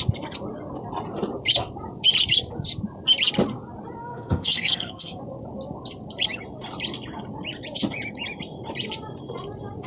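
Small birds chirping: many short, high chirps coming irregularly several times a second, over faint background hum. There are a couple of soft knocks in the middle.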